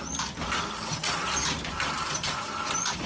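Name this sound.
loom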